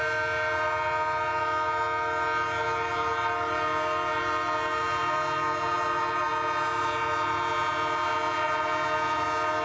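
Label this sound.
freight train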